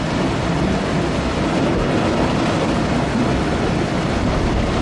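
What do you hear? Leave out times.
Steady rushing wash of surf on a rocky shore, even and unbroken, with no bird calls.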